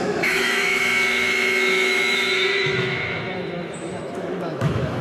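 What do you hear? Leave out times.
Basketball bouncing and being dribbled on a hardwood gym floor, with indistinct shouts from players, echoing in a large gymnasium.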